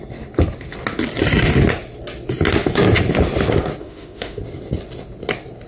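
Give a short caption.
Paper-and-plastic sterilization peel pouch crinkling and rustling in the hands in irregular bursts as its release paper is peeled off the adhesive strip and the flap is folded down to seal it.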